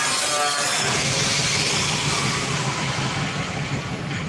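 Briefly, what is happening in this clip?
Hand-held electric grinder cutting into a steel oil drum, a loud, steady screech.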